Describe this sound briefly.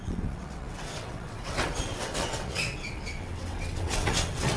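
Town-centre street traffic: cars going round a roundabout over a steady low engine hum.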